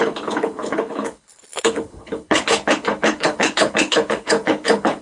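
Bench vise handle being spun to wind the jaw screw, giving a quick, even run of clicks and rattles, about five a second. A short dead silence breaks it about one and a half seconds in.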